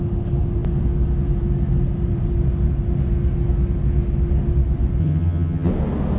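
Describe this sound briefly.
Steady low rumble of a moving vehicle heard from inside.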